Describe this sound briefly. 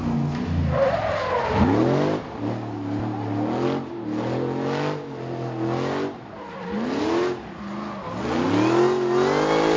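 A drift car's engine revving hard, its pitch climbing and dropping over and over as the throttle is worked through a drift run. Under it runs the noise of the spinning, smoking rear tyres.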